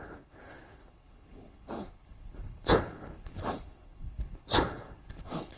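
A man's short, sharp breaths, about four quick puffs roughly a second apart, the kind of forceful exhales made while moving through a kettlebell drill.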